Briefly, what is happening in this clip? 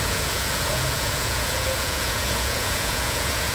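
Large tiered fountain running: water jets and the cascade over its stepped basin splashing in a steady, unbroken rush.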